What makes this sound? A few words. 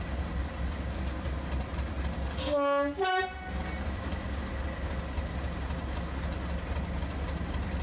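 diesel locomotive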